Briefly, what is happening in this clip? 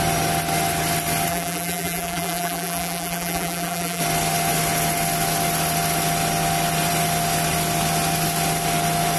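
Concrete mixer truck's engine running steadily while its drum discharges concrete down the chute, a constant machine hum with steady tones and no change in speed.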